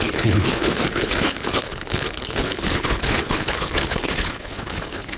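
Hands mixing and squeezing a batch of carp pack bait made with Fruit Loops cereal and fruit cocktail, just wetted with water. It makes a dense, continuous crackling.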